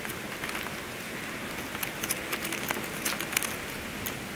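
Light clicks and crinkles of hands handling a replacement plastic side-mirror assembly and the paper tags attached to it, a few scattered ticks mostly in the second half, over steady low background noise.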